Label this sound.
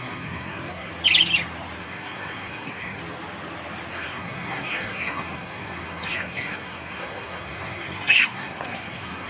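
budgerigar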